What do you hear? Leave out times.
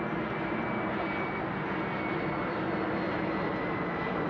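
Airbus A320 jet airliner flying low overhead on approach with its landing gear down.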